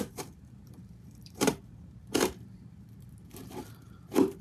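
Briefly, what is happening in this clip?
Scissors cutting open the top of a cardboard shipping box.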